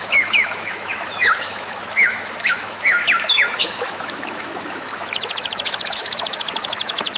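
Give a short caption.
Several songbirds calling.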